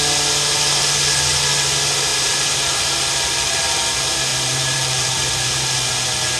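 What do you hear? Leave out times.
3D-printed Tesla turbine with aluminium disks coasting down: a steady high-pitched whine and hiss that slowly fades and sinks in pitch as the rotor slows.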